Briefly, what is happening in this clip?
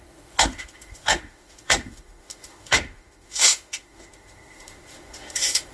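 Kindling wood being chopped into small pieces: about fifteen sharp wooden knocks at an uneven pace.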